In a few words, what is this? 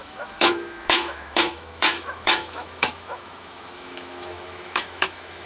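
mallet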